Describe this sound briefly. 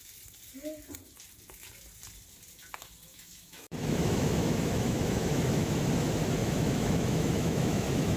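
A few faint clicks.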